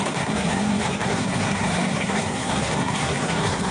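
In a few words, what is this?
car engine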